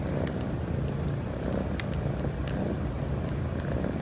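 A tabby cat purring faintly and steadily as it kneads a dog's back with its paws, with a few small, sharp ticks and clicks scattered through.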